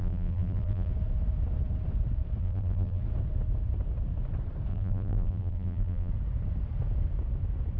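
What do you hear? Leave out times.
Wind buffeting the microphone of a helmet-mounted camera while riding an electric bike at around 45 km/h: a steady, loud low rumble.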